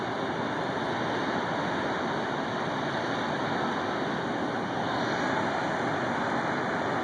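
The Big Sioux River's waterfalls rushing: a steady, even noise of falling water with no breaks.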